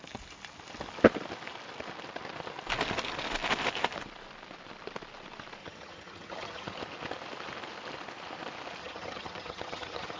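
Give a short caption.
Steady rain falling, an even patter throughout.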